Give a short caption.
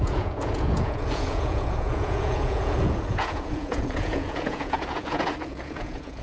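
Cross-country mountain bike riding over tiled and stone paving: a low rumble of tyres and wind with frequent clicks and rattles from the bike over bumps.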